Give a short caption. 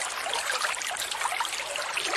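Aquarium air stone bubbling steadily: an even, fine trickle of many small bubbles.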